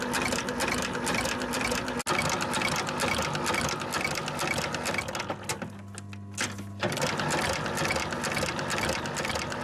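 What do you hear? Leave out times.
Industrial sewing machines stitching leather and a shoe with rapid strokes.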